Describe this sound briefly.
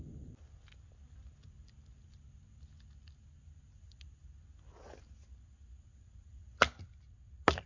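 Hatchet striking a short upright log on a chopping round to split it: sharp wooden cracks, a quick pair and a couple of lighter taps.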